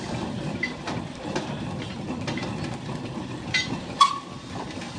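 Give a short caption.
Clayton and Shuttleworth steam traction engine running along the road and passing close, with a regular beat.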